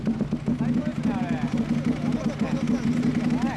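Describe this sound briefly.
Motorcycle engine idling.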